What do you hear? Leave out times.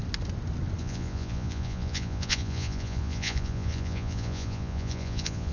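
Scattered small clicks and crackles of charcoal being scraped and crumbled into a clay pot of melting resin, over a steady low rumble.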